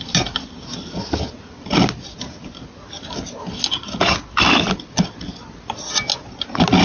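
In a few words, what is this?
handling noise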